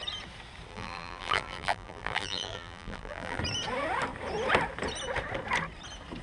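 Hobie Outback kayak's plastic hull squeaking and knocking against the roof rack as it is shifted and lifted off the car, with a cluster of squeaks and scrapes from about three and a half to five and a half seconds in.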